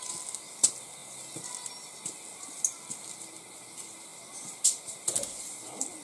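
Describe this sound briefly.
Scattered light clicks.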